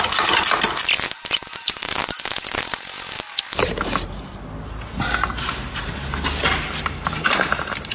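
Metal clicks and scrapes of a long bar working the auxiliary belt tensioner on a MINI Cooper S engine, levering it over to release the belt tension. The clicks come thickest in the first couple of seconds and again near the end.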